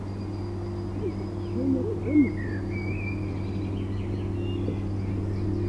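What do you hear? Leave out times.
Small birds chirping over a steady low hum that slowly grows louder.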